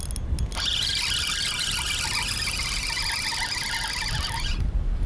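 Spinning reel whirring steadily for about four seconds, starting about half a second in, with a short sound just before it.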